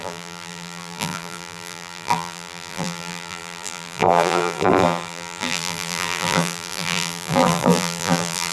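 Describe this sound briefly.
Sliced red onion dropped into hot oil in a nonstick wok: light taps as the first pieces land.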